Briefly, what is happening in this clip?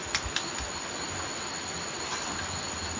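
Insects chirring steadily in two high tones.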